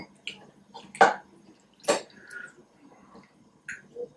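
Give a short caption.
Serving tongs and a ladle clinking and scraping against a steel hotpot pot and small bowls as the hotpot is served out, in scattered sharp clicks with pauses between them.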